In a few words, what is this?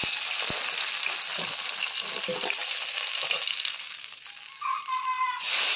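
frying fish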